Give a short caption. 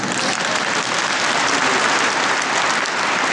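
A large crowd applauding.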